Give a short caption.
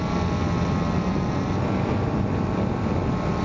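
DJI Phantom FC40 quadcopter's motors and propellers whining in flight, heard close up from the camera on board. Several tones waver up and down in pitch as the motors change speed, over a steady high-pitched tone.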